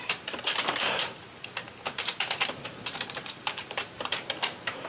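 Typing on a computer keyboard: a quick, irregular run of faint keystrokes, with a few louder ones about a second in.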